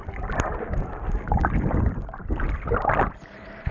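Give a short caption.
Swimming-pool water heard from underwater.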